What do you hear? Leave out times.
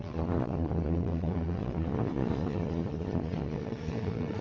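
Moving vehicle's steady running and road noise, with wind buffeting the microphone.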